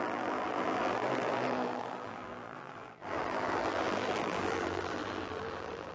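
A Porsche Macan GTS with a 2.9-litre turbocharged V6 drives past at speed twice, its engine and tyre noise swelling and fading with each pass. The second pass cuts in abruptly about three seconds in and is loudest as the car sweeps close by.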